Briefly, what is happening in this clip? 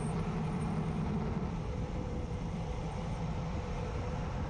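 Steady loud rush of wind on the camera microphone during a fast bicycle descent.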